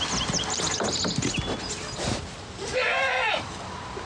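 A goat bleats once, a short call that rises and falls, about three seconds in, after a few faint knocks and rustles.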